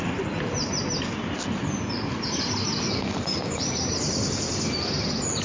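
Small birds chirping in quick high runs of repeated notes, again and again, over a steady hiss of outdoor background noise.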